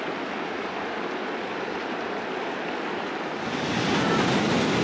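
Mountain river rushing over rocks: a steady rush of water, fairly distant at first, that gets much louder and brighter about four seconds in, close beside the white-water rapids.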